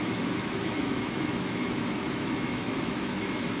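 Steady background noise of a ship's engine control room: ventilation and engine-room machinery running evenly, with faint high steady whine tones.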